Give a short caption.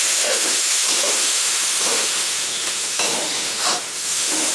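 Stir-frying in a wok: food sizzling steadily with a little added water while a metal spatula scrapes and clicks against the wok, several sharper scrapes scattered through.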